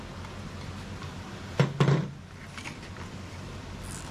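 Kitchen clatter of a mixing bowl and utensils as ingredients are added, with one louder clunk about one and a half seconds in and a few lighter taps, over a steady low hum.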